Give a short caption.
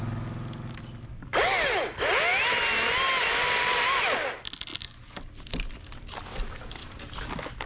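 Echo top-handle two-stroke chainsaw cutting dead maple limbs.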